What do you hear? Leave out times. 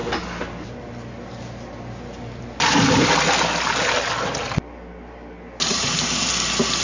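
Water from a kitchen sink sprayer and faucet running and splashing into the sink in several loud stretches that each start and stop suddenly.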